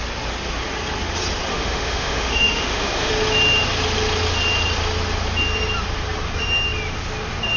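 Delivery van's reversing alarm beeping about once a second, starting about two and a half seconds in, over the low rumble of its engine running.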